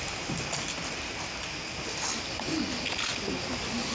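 Handling and movement noise in a hall: scattered small clicks, rustles and shuffling, with a few faint, low murmured sounds.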